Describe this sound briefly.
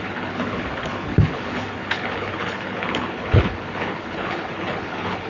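Handling noise from stitching work on a canvas frame: faint rustling with a couple of soft knocks.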